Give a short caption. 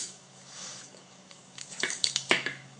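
Handling noises as a LiPo battery is fitted into a quadcopter frame.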